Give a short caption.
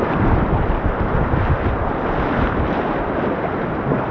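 Whitewater rapids rushing around a kayak, with wind buffeting the microphone.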